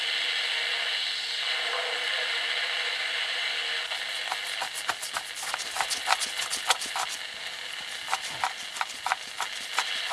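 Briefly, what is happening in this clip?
Homemade slug-tuned shortwave radio receiving a distant station through hiss, with the signal in quick fading.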